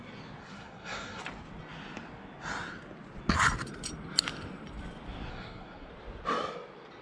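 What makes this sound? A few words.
breathing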